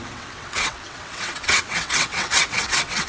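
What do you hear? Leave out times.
Japanese pruning saw on a pole cutting through a live tree branch, its teeth rasping through the wood in quick back-and-forth strokes.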